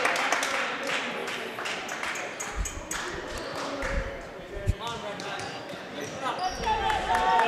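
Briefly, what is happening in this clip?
Volleyball bounced a few times on a hardwood gym floor, separate dull thuds, amid the chatter of players and spectators.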